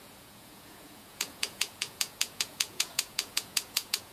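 Rapid, even clicking, about five clicks a second, starting about one and a half seconds in, as the compressor wheel is spun on the magnetic balancing jig.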